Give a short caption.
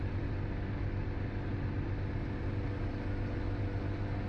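Mitsubishi Galant VR-4's turbocharged four-cylinder engine running hard at high road speed, heard from inside the cabin as a loud, steady drone over road noise.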